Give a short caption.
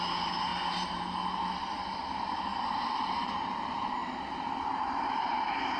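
Electric 600-size RC helicopter (Align T-Rex 600E in a scale MD500E body) running, its main rotor and electric motor making a steady whirring whine.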